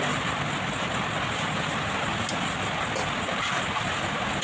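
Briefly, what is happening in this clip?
Light clicks and taps of kitchen handling over a steady low hiss: a hand spreading cooked rice in a pot.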